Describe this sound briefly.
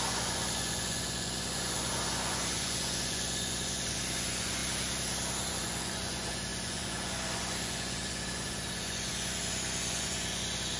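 3M Accuspray gravity-feed spray gun hissing as compressed air at about 35 psi atomises gelcoat, over a steady low machine hum.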